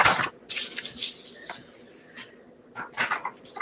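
Soft, brief rustles of paper being handled, a few short bursts with quiet gaps between them.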